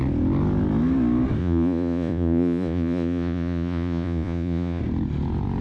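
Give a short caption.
KTM 250 SX-F single-cylinder four-stroke motocross engine under hard riding, its pitch rising and falling over and over as the throttle is opened and shut.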